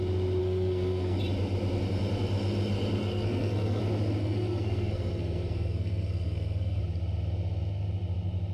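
Hino dump truck's diesel engine running with a steady low drone as the truck drives past close by and pulls away.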